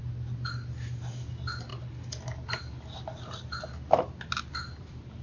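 Small clicks and taps of plastic cable connectors and circuit board parts being handled and pressed back into place inside an open syringe pump's plastic casing, with one sharper click about four seconds in. A steady low hum runs underneath.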